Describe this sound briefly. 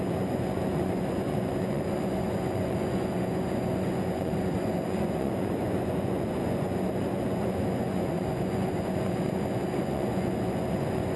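Flex-wing microlight trike's engine and pusher propeller running at a steady cruise in flight, a constant drone with a rush of wind over the open cockpit.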